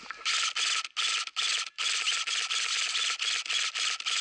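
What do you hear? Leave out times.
Crunching steps and snapping twigs on a dry pine-needle forest floor.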